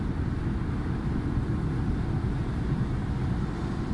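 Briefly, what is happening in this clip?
Steady low road rumble of a car driving at highway speed, heard from inside the cabin, with a couple of brief louder bumps.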